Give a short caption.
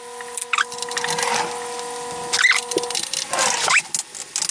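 Audio fast-forwarded twenty times: the working sounds and any mumbling are sped up into rapid, high, chattering squeaks and chirps.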